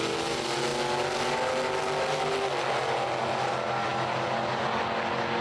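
Two gasser drag cars racing down a drag strip at full throttle, their engines climbing in pitch for about three seconds and then dropping as they pull away down the track.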